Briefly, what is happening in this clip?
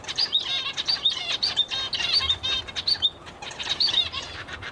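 A mixed flock of small aviary birds chirping and calling over one another in a dense, continuous chorus.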